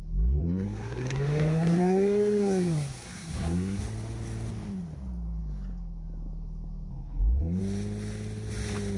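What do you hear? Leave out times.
Infiniti FX35's 3.5-litre V6 revving up and falling back again and again, about eight surges, as the all-wheel-drive SUV pushes through deep snow. A rushing hiss rises and fades with the harder revs.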